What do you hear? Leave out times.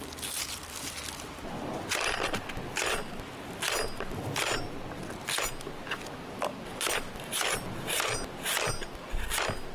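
Small hatchet chopping an onion on a wooden cutting board.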